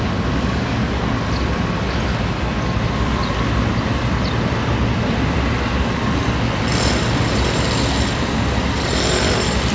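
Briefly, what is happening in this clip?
Steady low outdoor rumble and hiss at a harbour entrance.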